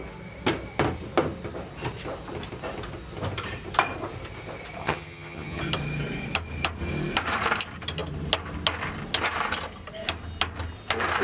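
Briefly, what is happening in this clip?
Hand hammer striking a steel drift set in a hydraulic pump housing's bearing bore.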